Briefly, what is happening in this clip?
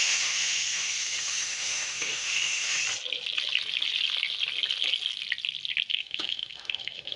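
Fish pieces frying in hot oil in an iron wok: a steady hissing sizzle.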